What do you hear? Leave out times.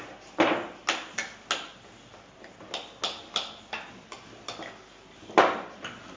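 Small hammer tapping a brass fitting into a mini brass cannon's carriage.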